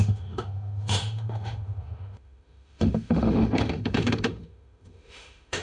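Handling sounds of a glass jar and its lid: clicks and one sharp clack about a second in, over a low hum. Then a dense clattering rattle of the container being handled from about three seconds in, and a sharp knock near the end as a fridge is opened.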